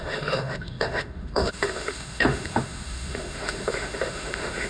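Sliced garlic sizzling in hot oil in a wok, being fried toward light golden, while a wooden spatula stirs it. Several sharp knocks and scrapes of the spatula against the wok; the loudest comes about one and a half seconds in, where a higher sizzle comes in.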